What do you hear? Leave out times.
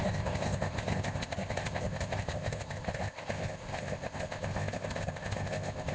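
An-2 biplane's nine-cylinder radial piston engine running steadily at low power with its propeller turning, just after start-up.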